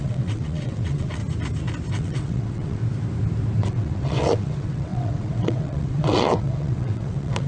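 Cotton embroidery floss being drawn through 14-count aida cloth in two rasping pulls, the second the louder, with two sharp clicks of the needle going through the fabric. A low steady hum runs underneath.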